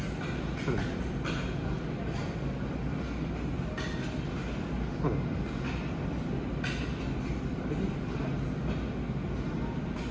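Two metal spatulas chopping and scraping an ice cream base across a stainless-steel cold plate for rolled ice cream, with scattered sharper scrapes and taps of blade on steel over a steady low rumble.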